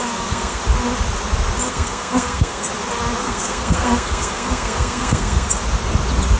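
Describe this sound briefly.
A large swarm of honey bees buzzing, a dense steady drone of many wings as they fly around and cluster on a swarm trap.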